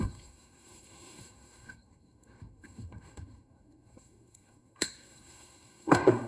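Handling knocks from a Homelite Super 2 chainsaw's engine and plastic housing as gloved hands move them: a thump, a few soft taps, a single sharp click, then a louder clatter of two or three knocks near the end.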